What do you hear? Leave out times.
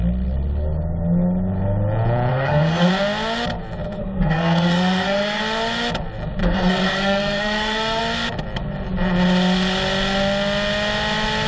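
Exhaust of a 2005 Subaru STi's turbocharged 2.5-litre flat-four, fitted with an Invidia equal-length header, Cobb cat-back and Full-Race EFR 6758 turbo and running on E85, heard close to the tailpipe while driving. The note climbs steeply through four pulls with short breaks for gear changes.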